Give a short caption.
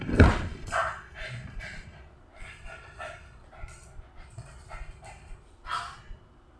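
Large dog barking in play, reaching up for a held-up pillow.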